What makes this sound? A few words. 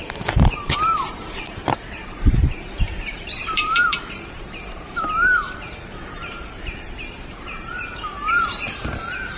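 bird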